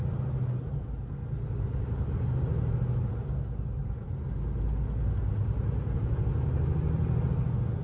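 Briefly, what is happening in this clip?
Kenworth T680 semi truck's diesel engine and road noise inside the cab, a steady low rumble.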